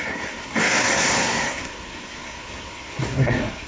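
A person blowing hard through a wet terry towel soaked with makeup remover to whip it into foam: one rushing blow starting about a second in and lasting about a second, then a short breath near the end.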